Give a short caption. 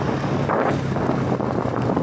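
Wind buffeting the microphone of a moving motor scooter, over the scooter's engine running at a steady cruise.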